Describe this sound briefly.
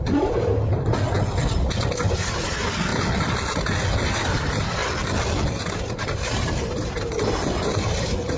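Double-shaft shredder's cutter shafts turning and chewing through a slatted grid, giving a steady, loud crunching and grinding over a low rumble.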